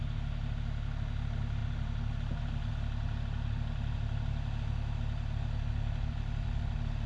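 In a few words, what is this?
excavator engine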